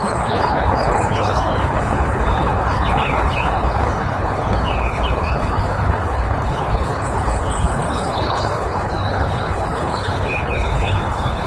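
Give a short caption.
Small birds chirping on and off over a steady outdoor background of hiss and low rumble.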